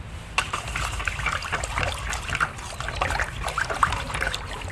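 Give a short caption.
Wooden chopsticks stirring a runny yeast batter in a stainless steel bowl.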